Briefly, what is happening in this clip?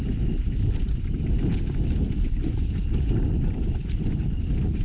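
Wind buffeting an action camera's microphone during a mountain bike ride, a steady low rumble, with scattered light clicks and rattles from the bike over rough ground.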